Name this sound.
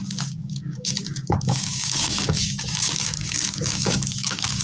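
plastic bag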